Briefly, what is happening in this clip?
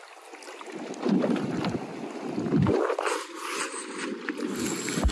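Wind gusting on the microphone and water moving against a small boat's hull.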